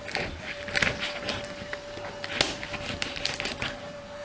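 Kitchen knife cutting through dry, brittle smoked fish on a wooden cutting board: irregular crackling cuts and sharp knocks of the blade on the wood, the loudest about a second in and at about two and a half seconds.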